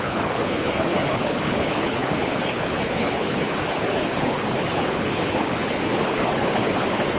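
Steady rushing of a waterfall and the shallow, fast river water flowing below it.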